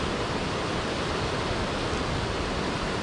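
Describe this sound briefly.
Steady rushing of a small creek cascading over rocks, an even, unbroken water noise.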